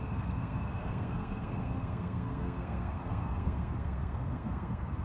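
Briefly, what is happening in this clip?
Steady low engine rumble, a continuous drone standing in for the airship's propeller engines in flight, with a few faint steady hum tones over it.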